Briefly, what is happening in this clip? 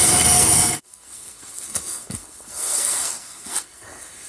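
Metal-cutting band saw running steadily.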